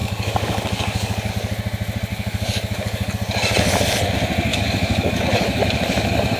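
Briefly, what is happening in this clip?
Quad bike (ATV) engine running at low revs with a steady throb as the quad creeps down a steep slope.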